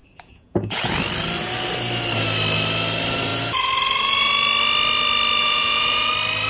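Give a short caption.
An electric drill spins a wooden handle while sandpaper is held against it, a steady motor sound.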